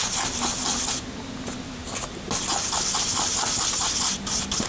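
A paintbrush scrubbing and scraping on a palette plate, mixing acrylic paint: a run of faint short rasping strokes that pauses about a second in and picks up again about halfway.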